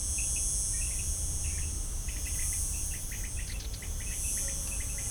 Triq Tad-Dahar, Il-Mellieħa, Malta - birds in bushes
unknown birds chirping in the bushes, insects buzzing along (roland r-07)